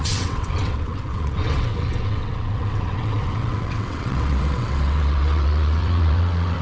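Low-displacement motorcycle engine running while riding, a steady low rumble whose pitch shifts lower about halfway through.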